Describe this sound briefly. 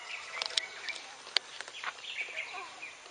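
Birds calling over light background noise, with a couple of sharp clicks.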